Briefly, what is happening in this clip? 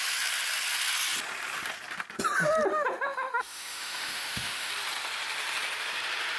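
HO scale model train running along its track close by, a steady rattling, hissy rumble of the wheels and mechanism, cut off by edits several times.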